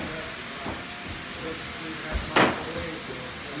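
Spray adhesive hissing steadily, with a short loud burst of spray about two and a half seconds in and a briefer one half a second later; faint voices behind it.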